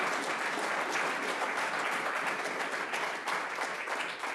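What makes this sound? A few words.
applause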